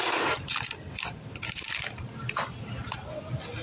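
Foil blind-bag toy package crinkling as it is picked up and handled: a loud rustle at the start, then several shorter crackles.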